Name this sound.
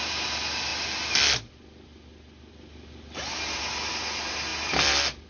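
cordless drill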